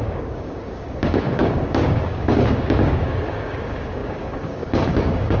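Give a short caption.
Aerial firework shells bursting.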